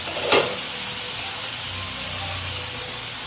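Peas and tomatoes sizzling in a nonstick pan on a gas burner over medium-high heat, a steady hiss with a low hum beneath. A single sharp clink sounds just under half a second in.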